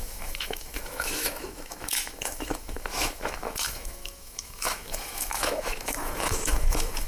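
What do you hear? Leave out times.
Close-miked chewing and biting of spicy tteokbokki rice cakes.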